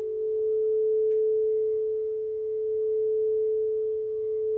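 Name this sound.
singing bowl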